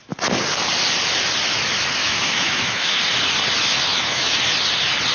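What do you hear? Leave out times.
Thermite grenade filled with TH-3 thermate burning.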